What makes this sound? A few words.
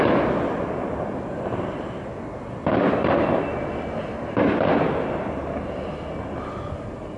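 fireworks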